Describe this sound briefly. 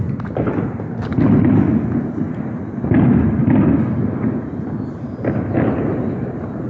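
Fireworks going off.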